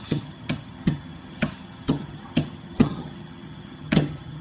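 About eight light taps on a cardboard parcel box, roughly two a second, made by fingers drumming on its top.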